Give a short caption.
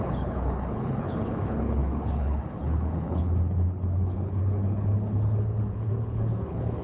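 City traffic noise dominated by the low hum of a large vehicle's engine running nearby.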